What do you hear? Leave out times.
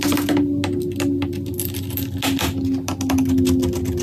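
Small clicks, taps and scrapes of plastic and metal laptop parts being handled and unscrewed, as the cooling fans and heatsink of a Lenovo Legion Y700 gaming laptop are taken out. A few sharper knocks stand out, over a faint low hum that slowly drops in pitch.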